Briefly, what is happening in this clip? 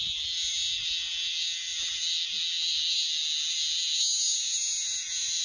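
Minmin cicada screaming while held in the hand.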